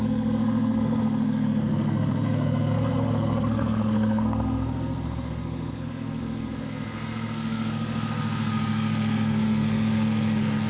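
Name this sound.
car engine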